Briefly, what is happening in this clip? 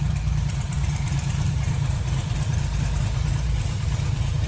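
Harley-Davidson touring motorcycle's V-twin engine, fitted with an aftermarket muffler, idling steadily and loudly.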